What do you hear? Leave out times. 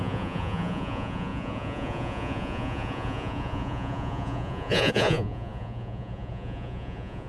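Semi-truck diesel engine running steadily, heard inside the cab as the truck rolls slowly.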